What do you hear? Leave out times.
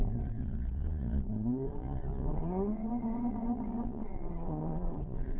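Renault Clio's engine heard from inside the cabin, driven hard: its pitch climbs under acceleration and falls back on lifts and gear changes, several times over.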